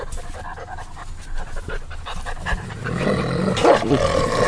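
White wolves panting in quick, rapid breaths, with a steady drone coming in about halfway through.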